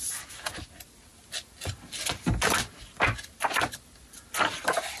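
Rummaging through a cardboard box set of records and a book: an irregular run of taps, knocks and rustles as items are handled, the loudest knock about three seconds in.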